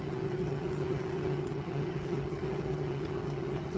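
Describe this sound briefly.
Airbus A320 cabin noise while taxiing: the steady rumble and hum of the jet engines at taxi power, with one constant mid-pitched tone over an even rushing noise.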